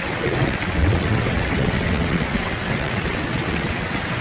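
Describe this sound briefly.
Steady heavy rain falling, with low rolls of thunder rumbling up several times.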